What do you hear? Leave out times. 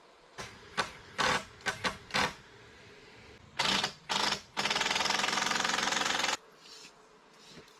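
Handheld power driver run in a series of short bursts.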